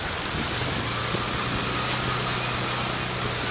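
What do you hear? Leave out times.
A vehicle engine running steadily while driving through flood water, with wind on the microphone and the rush and splash of water.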